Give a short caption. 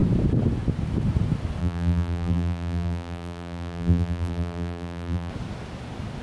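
Wind buffeting the microphone in uneven gusts, a low rumble that swells and fades.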